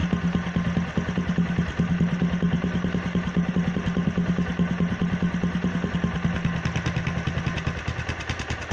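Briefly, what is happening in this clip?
Motorcycle engine idling, its exhaust pulses blowing into a plastic bottle held at the silencer outlet, which colours the exhaust note.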